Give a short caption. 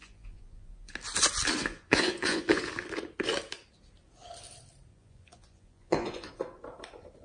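Beads and sprinkles rattling as they are shaken and poured out of small plastic bottles and boxes onto slime, with clicks and crinkles from the plastic containers being handled. It comes in irregular bursts.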